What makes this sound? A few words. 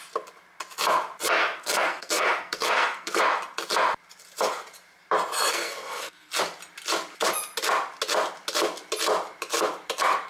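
knife chopping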